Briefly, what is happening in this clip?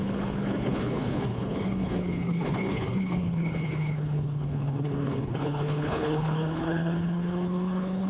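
Ford Fiesta R5+ rally car's turbocharged 1.6-litre four-cylinder engine heard from inside the cabin, running hard at high revs.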